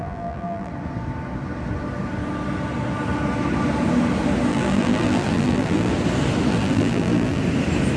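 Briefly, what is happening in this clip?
Electric freight locomotive's horn sounding three blasts.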